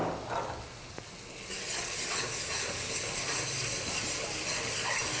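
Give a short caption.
Sliced onions and green chillies sizzling in hot oil in a pressure cooker pan as a metal spoon stirs them.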